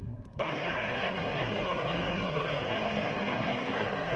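A faint low rumble, then, about half a second in, the loud steady jet noise of an F-35B Lightning II cuts in abruptly. Its F135 engine and lift fan are running in vertical-landing mode, with faint whining tones above the noise.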